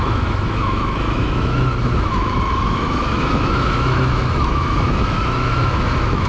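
Bajaj Pulsar NS200 single-cylinder engine running at riding speed, heard from the saddle with wind and road noise. There is a steady low hum and a whine that wavers a little in pitch.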